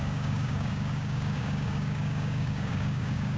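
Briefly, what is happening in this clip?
Twin-turbocharged Nissan 350Z's 3.5-litre V6 making a full-throttle pull on a chassis dyno.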